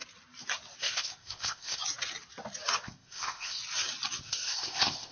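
Irregular soft rustling, scuffing and small clicks close to the microphone, with no steady tone.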